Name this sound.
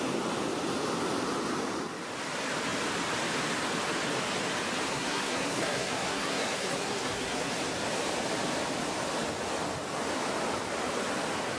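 ocean waves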